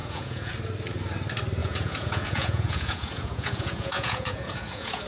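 A small engine running with a low, even throb that grows louder around the middle, with sharp clinks and knocks over it.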